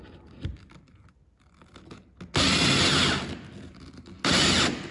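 Power drill boring a twist bit down into a wooden block. Quiet at first, with a soft knock as the bit is set against the wood; the drill starts about halfway in, eases off after a second or so, then runs again in two short bursts near the end as it cuts.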